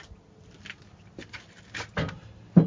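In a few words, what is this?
knocks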